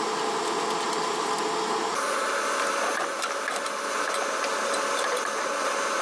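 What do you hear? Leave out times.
A steady machine hum with a few faint tones.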